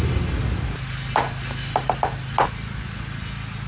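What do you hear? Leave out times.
Food-prep handling on a cutting board: five short, sharp clicks or taps in quick succession, over a low hum that eases off just before them.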